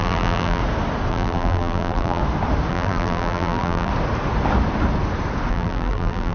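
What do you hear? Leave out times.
Steady road and wind noise of a car driving on wet city streets, tyres hissing and rumbling over the pavement.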